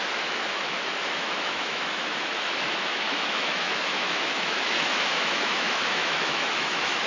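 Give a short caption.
Steady wash of small waves breaking on a flat sandy beach, an even hiss with no separate events.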